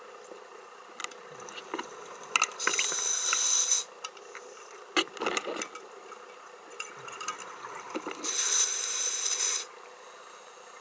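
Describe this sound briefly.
Scuba diver's regulator underwater.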